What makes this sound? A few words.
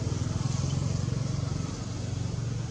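engine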